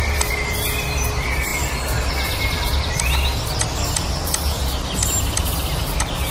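Steady background ambience with a low rumble, a few bird chirps and scattered sharp clicks.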